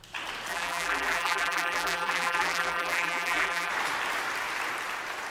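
Audience applauding after an organ piece, starting suddenly a moment in and then holding steady.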